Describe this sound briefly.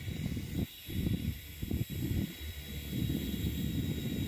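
Mini toy helicopter in flight: the steady high whine and hiss of its small electric rotor motors, over an irregular low rumble.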